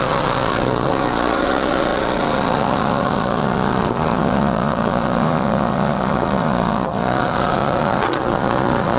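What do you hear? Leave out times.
Super Split kinetic log splitter running, its small gasoline engine and flywheel making a steady drone, with sharp cracks and splintering at irregular intervals as firewood rounds are split.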